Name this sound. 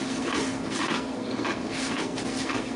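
chewing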